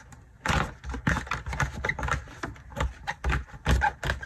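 Irregular light clicks and taps from hands working a discbound planner, a few a second.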